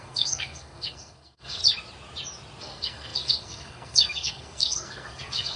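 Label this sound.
bird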